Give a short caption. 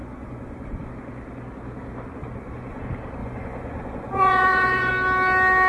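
Narrow-gauge BDZ series 75/77 diesel locomotive running with a steady low drone as it approaches.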